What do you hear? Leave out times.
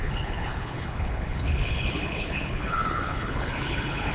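Small birds chirping in short scattered calls over steady outdoor background noise with a low rumble, plus a few faint clicks.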